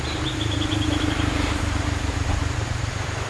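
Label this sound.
rumble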